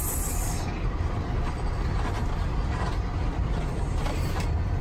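Steady low rumble of engine and road noise inside the cab of a class C motorhome driving along, with a brief hiss near the start.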